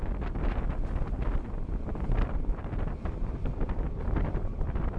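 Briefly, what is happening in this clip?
Wind buffeting the microphone at a moving train's window, over the train's steady rumble and the clatter of its wheels on the track.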